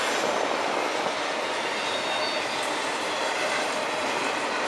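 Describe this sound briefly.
Intermodal freight cars rolling past: a steady rumble and rattle of wheels on rail, with thin high squealing tones from the wheels on the curve and occasional clacks.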